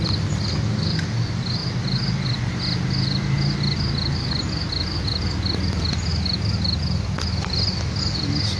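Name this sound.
insect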